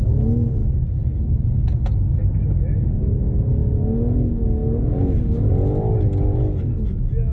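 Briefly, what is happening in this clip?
BMW M4 Competition's twin-turbo straight-six heard from inside the cabin, its revs rising and falling over and over as the throttle is worked through slides on a snow track, over a steady low rumble.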